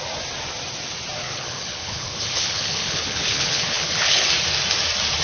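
Green peas frying in a pan: a steady sizzle, a little louder from about halfway through, with a couple of brief clicks.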